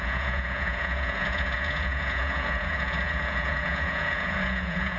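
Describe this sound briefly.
Polaris side-by-side rally car's engine running hard at speed, heard from an in-car camera, its note rising and falling with the throttle over a steady loud roar.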